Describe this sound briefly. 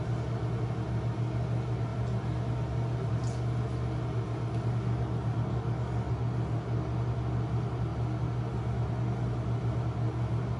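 Steady low hum of a bathroom ventilation fan.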